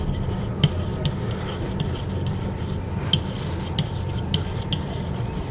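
Pen stylus tapping and scratching on a tablet surface while handwriting, as faint irregular clicks about two to three a second over a low steady hum.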